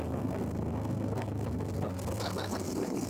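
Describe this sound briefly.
Motorcycle engines running at road speed, the engine note stepping up and down a few times, with wind rushing over the microphone.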